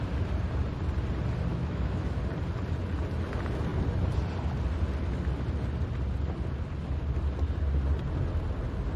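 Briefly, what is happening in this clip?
Inside a car driving in rain: a steady low rumble of engine and tyres on the wet road under an even hiss of rain.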